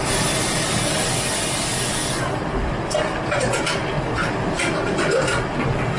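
Rice in red chicken broth heating in a frying pan on an electric stove at full heat: a steady hiss for about two seconds, then scattered small pops and ticks as the liquid heats toward the boil.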